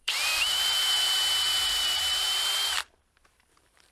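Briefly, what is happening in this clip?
Electric drill boring a hole into a thick wooden board in two runs.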